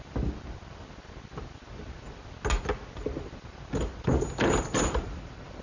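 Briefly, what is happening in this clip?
Scattered light metal clinks and knocks as steel conduit and washers are worked into eye bolts on a wooden swing frame.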